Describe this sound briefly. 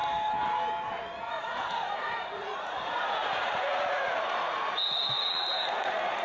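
Football stadium crowd.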